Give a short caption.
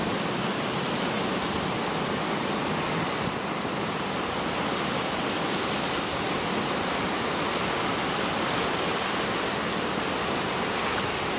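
Sea surf breaking in rows and washing over a rocky shore.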